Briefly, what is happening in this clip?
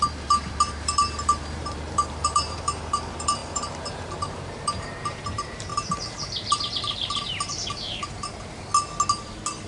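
Cowbells clanking irregularly.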